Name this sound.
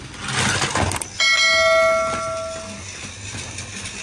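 bell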